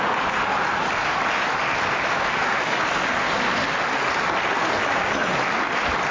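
Audience applauding steadily, a dense even clatter of many hands, cutting off near the end.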